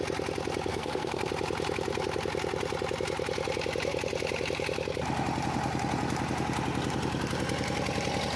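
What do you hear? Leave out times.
Old 25 hp Petter diesel engine running steadily with a rapid, even beat while driving a flat belt to a water pump.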